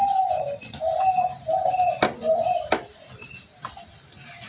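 A dove cooing: about four low, drawn-out coos in the first three seconds. Three sharp clicks come in the second half.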